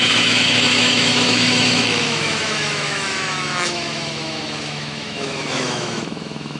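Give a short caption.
Thunder Tiger Raptor E700 electric RC helicopter flying: motor whine and rotor blade noise that swell and shift in pitch as it manoeuvres.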